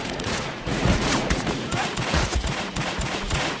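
Shootout gunfire from handguns: rapid, overlapping shots, several a second, with no pause.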